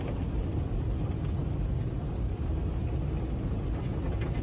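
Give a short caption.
Automatic car wash heard from inside the car: water spray and rotating cloth brushes working over the windshield and body make a loud, steady wash noise, heaviest in the low end. Sharp splashes and slaps come at scattered moments.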